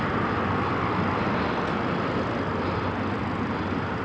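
Steady street noise: an even hiss with no distinct events.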